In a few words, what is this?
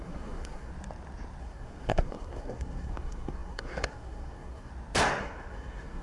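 firecracker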